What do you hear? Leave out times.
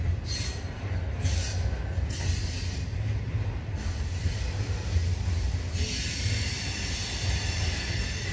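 Freight train hopper wagons rolling past with a steady low rumble of steel wheels on rail. A high-pitched wheel squeal comes and goes.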